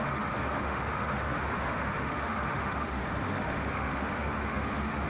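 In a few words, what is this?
bus engine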